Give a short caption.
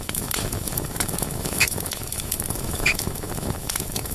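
Mouse squeaking and scurrying.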